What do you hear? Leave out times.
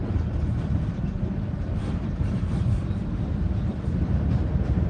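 Konstal 114Na tram running along the line, heard from inside the passenger saloon: a steady low rumble of the wheels and running gear on the rails.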